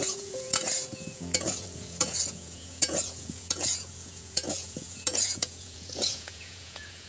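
Spatula stirring and scraping potatoes in a frying pan, about a dozen strokes at one to two a second, over a light sizzle of the jeera aloo frying; the stirring stops about six and a half seconds in.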